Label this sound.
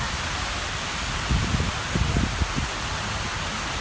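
wind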